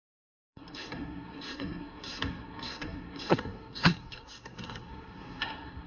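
Wrench clicking in a steady ratchet rhythm, about two clicks a second starting about a second in, as the forcing bolt of a pulley puller is turned to draw the pulley off a power steering pump shaft. Two louder metallic clanks that ring briefly come a little past halfway.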